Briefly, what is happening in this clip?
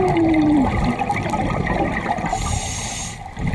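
Underwater sound of a scuba diver breathing through a regulator.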